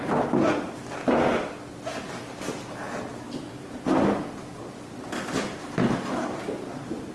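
Plastic front bumper cover being pushed and worked into place by hand, giving a handful of short, sharp plastic knocks and clicks, the loudest about one and a half seconds in.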